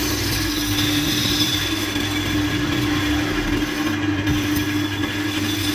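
Wood lathe running with a steady motor hum, with a continuous hiss from the spinning wooden workpiece being worked by a gloved hand.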